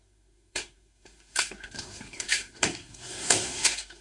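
Pressure cooker lid being unlocked and lifted off: a sharp click, then a run of metal clicks, knocks and clatter as the handle is released and the lid is worked free of the pot.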